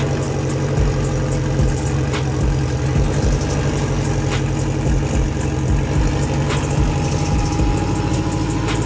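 Turbocharged Honda K20 four-cylinder in a Civic EK sedan idling steadily, with a slightly uneven low note and a few sharp ticks.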